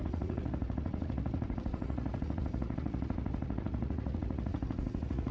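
Diesel engine of the Vega 2 backwater cruise boat running steadily under way: a fast, even chugging of about a dozen beats a second over a low hum.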